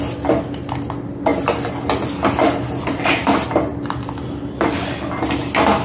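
Steel spoon scraping and clinking against the sides and bottom of a steel pot, in repeated irregular strokes, while stirring thick rice-and-milk khir. A steady low hum runs underneath.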